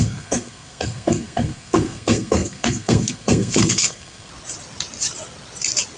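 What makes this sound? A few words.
dove pecking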